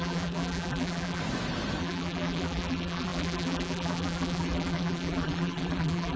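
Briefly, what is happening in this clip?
Steady, loud machinery noise of a controlled-atmosphere aluminum brazing furnace line, running evenly without strokes or rhythm.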